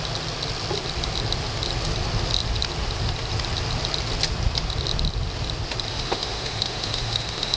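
Wind buffeting the microphone of a handlebar-mounted action camera on a road bike descending at speed, over steady tyre noise from the asphalt, with a fast, high ticking throughout.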